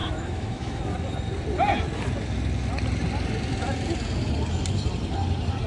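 Brief, indistinct calls from people's voices, once right at the start and again about two seconds in, over a steady low rumble.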